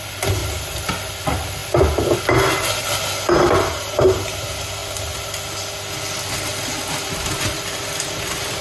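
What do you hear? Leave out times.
Sliced bell peppers and tomatoes sizzling and frying in a stainless steel saucepan.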